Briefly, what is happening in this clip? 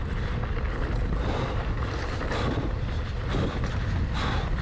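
A fast downhill run heard from a camera on the rider.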